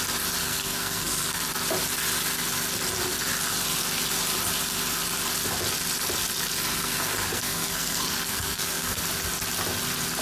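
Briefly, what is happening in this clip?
Food frying in hot oil in a pan: a steady sizzle.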